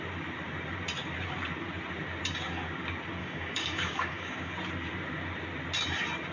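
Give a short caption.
Water being poured into a metal pan of chicken and vegetables.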